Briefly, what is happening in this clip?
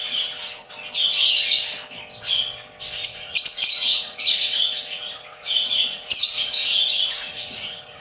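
Caged lovebirds calling.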